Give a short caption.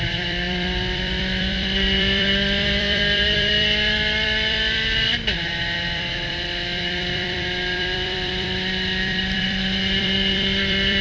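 Spec Racer Ford SRF3 race car engine under hard acceleration, heard from the open cockpit. Its pitch climbs steadily and steps down at each gear change, several times over.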